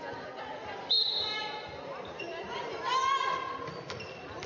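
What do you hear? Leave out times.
A handball bouncing on a sports-hall floor during play, mixed with players' high-pitched shouts and calls ringing through the hall.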